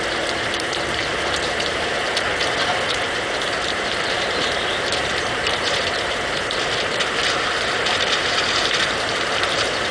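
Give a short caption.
Light rain pattering and dripping: a steady soft hiss scattered with small ticks.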